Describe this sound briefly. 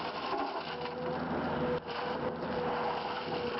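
Excavator running while its hydraulic rotary screening bucket turns, tumbling soil and stones in the mesh drum: a constant gritty rattle over a steady whine.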